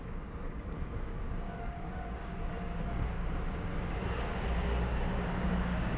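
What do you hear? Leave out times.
Street traffic noise heard from a moving bicycle.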